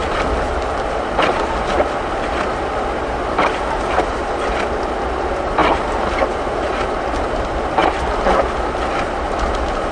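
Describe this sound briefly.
Inside the cabin of a Mercury Grand Marquis on a snow-covered road: a steady hum of the V8 and tyres.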